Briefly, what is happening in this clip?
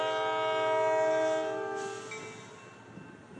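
Diesel locomotive of an MBTA commuter train sounding its multi-note air horn for a grade crossing.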